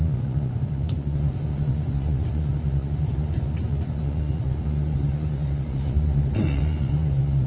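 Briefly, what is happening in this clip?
Steady low hum and rumble of a train running on the line, heard inside the driver's cab.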